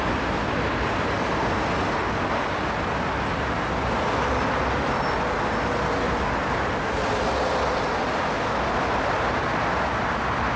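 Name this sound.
traffic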